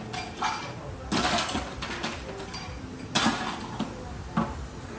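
Café bar work sounds: two short bursts of hiss, about one and a half seconds in and again at about three and a half seconds, with scattered knocks and clinks of equipment.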